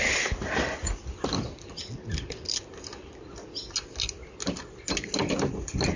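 Light clicks and scrapes of a key being worked in a padlock on a door hasp, with a brief rustle at the start.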